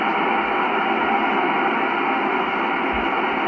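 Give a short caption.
Steady hiss of FM receiver noise from a Yaesu FT-847 tuned to an FM amateur radio satellite's downlink, with no clear station coming through.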